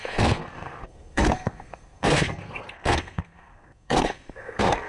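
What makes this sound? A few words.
gunshot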